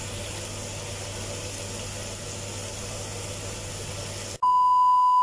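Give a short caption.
Steady low hiss and hum over a pan of freshly cooked carrot, onion and ground-chicken filling steaming on a gas stove.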